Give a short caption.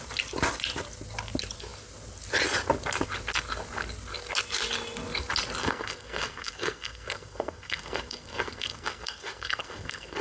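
Close-miked eating of mutton curry and rice by hand: steady chewing and biting with many sharp, irregular wet clicks and smacks, and fingers squishing through curry-soaked rice.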